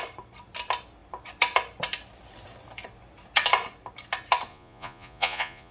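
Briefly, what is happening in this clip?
Irregular metallic clicks and clinks of hand tools on the motorcycle's rear chain adjusters as the chain is tightened.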